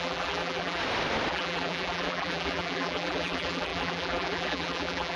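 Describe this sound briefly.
Ocean surf on a beach: a steady, unbroken wash of breaking and running water.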